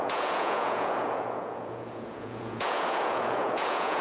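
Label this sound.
pistol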